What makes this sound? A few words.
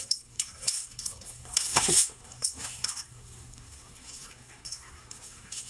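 fish handling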